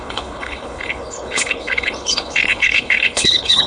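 A bird singing: quick runs of short chirping notes starting about halfway through, then a fast trill of repeated high notes near the end. Two sharp clicks, about one and a half and three and a half seconds in.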